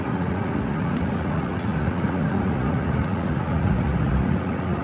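Steady low hum with an even background rush, like machinery or distant traffic, and a couple of faint short clicks.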